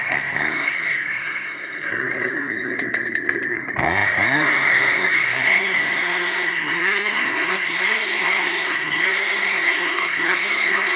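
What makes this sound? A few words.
chainsaw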